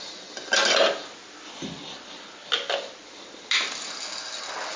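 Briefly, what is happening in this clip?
Sony CDP-XA50ES top-loading CD player being loaded.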